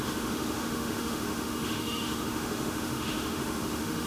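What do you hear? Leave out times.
Steady low background hum of room and equipment noise, with a few faint isolated clicks scattered through it.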